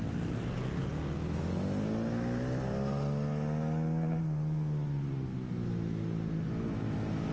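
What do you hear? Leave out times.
Small motorcycle engine ridden hard around a track, revving up along the straights and falling off into the corners. Its pitch climbs and falls in long sweeps.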